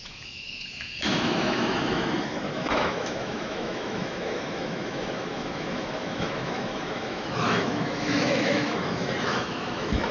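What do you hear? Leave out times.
Hand-held butane blowtorch lit with a click, its flame hissing steadily while the pulled sugar is handled, with scattered sharp taps.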